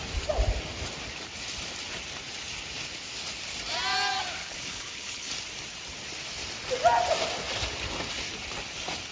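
Sheep bleating in a grazing flock: a faint call about half a second in, a long quavering bleat about halfway, and a shorter one near the end, over a steady high hiss.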